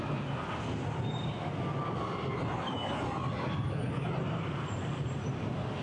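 Steady, loud rush-hour city traffic: many vehicle engines and road rumble.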